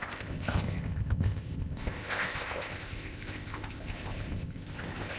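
Sailing canoe under way in choppy water: waves slapping and splashing against the hull over a steady low rumble of wind on the microphone.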